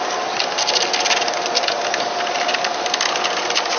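Ratcheting screwdriver with a Torx 20 bit clicking in quick, uneven runs as it backs out the grille screws.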